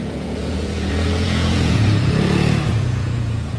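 A motor vehicle's engine passing close by, growing louder to a peak about one and a half seconds in and then fading away.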